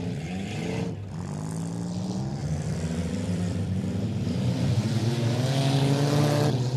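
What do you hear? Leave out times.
Several front-wheel-drive figure-8 race cars running on a dirt track, engines revving up and down and overlapping as they accelerate and lift.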